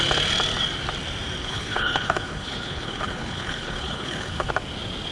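A dirt bike's engine fading as the bike rides away across the rock, leaving a faint high hum, with a few short high ticks about two, three and nearly five seconds in.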